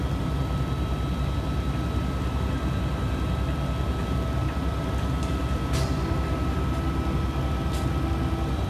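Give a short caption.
Helicopter rotor and engine noise heard from inside the cabin in flight: a steady low drone with a fast, even pulsing.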